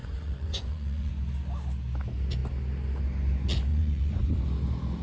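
Diesel engine of a motor grader running steadily with a low, even hum, with a few brief high clicks over it.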